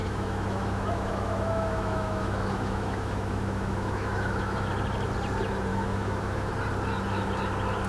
window, Novigrad, Croatia - at dawn, window, poems
here borders between out- and inside are fluid ... who listens to whom?
18 July 2014, ~05:00